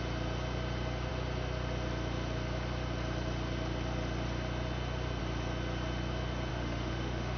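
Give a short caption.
Engine of a robotic military ground vehicle idling steadily, with a constant hum.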